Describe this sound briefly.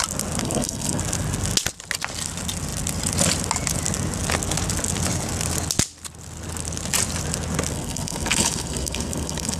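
Small campfire of twigs and sticks burning, the wood crackling with irregular sharp pops and a few louder snaps.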